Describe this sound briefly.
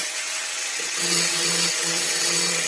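Handheld angle grinder running and grinding the steel of a machete blade to clean up its surface.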